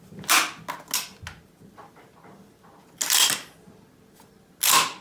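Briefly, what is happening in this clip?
A Beretta 1301 semi-automatic shotgun being loaded by hand: 12-gauge shells are pushed one after another through the loading port into the magazine tube, each giving a sharp metallic click, about fifteen clicks in all, some in quick pairs.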